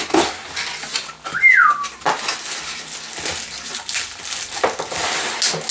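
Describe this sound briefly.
Cardboard speaker box being unpacked by hand: flaps opened and an inner cardboard tray pulled out, with scattered knocks and scrapes.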